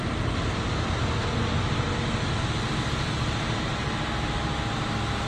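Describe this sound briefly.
Diesel engine of a heavy Mitsubishi Fuso container truck pulling up a hill grade, a steady low rumble with slowly shifting pitch that grows louder as it nears.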